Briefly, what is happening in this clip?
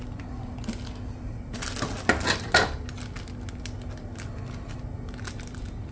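Thin plastic packaging of a pack of enoki mushrooms crinkling and tearing as it is cut open with a chef's knife and handled.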